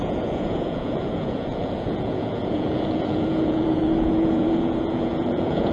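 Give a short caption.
Steady surf washing over a rock shelf, with wind rumbling on the microphone.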